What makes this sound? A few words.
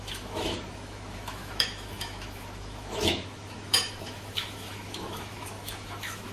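spoon and bowl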